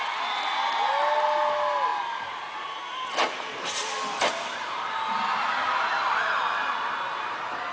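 Concert crowd cheering between songs, with long whistles and screams gliding up and down in pitch. Three sharp, loud, close-by smacks come just after the middle.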